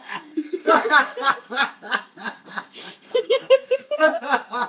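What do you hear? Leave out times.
A person laughing in a long run of short, rhythmic bursts.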